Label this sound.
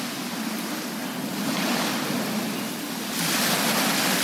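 ocean waves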